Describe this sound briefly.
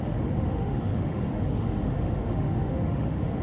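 Steady cabin noise inside an Airbus A321-231 airliner: the IAE V2500 engines and rushing air make an even low rumble, with a faint steady hum on top.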